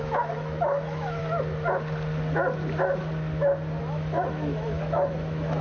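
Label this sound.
dog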